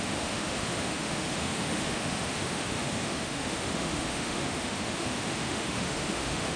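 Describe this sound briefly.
River rapids rushing over rocks as foaming whitewater, a steady, unbroken rush of water noise.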